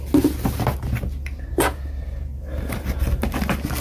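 Handling noise as a paper instruction manual is lifted out of foam packing: a few sharp rustles and taps, the loudest about half a second in, then a quicker run of rustling near the end.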